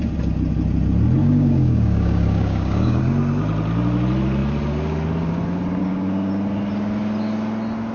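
Dodge Viper V10 engine, just started. It revs up once and settles, then climbs steadily in pitch as the car accelerates away.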